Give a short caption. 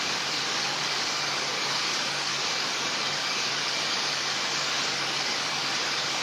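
Heidelberg SM 74 offset printing press running at speed: a loud, even mechanical whir and hiss with a low hum and a thin high whine.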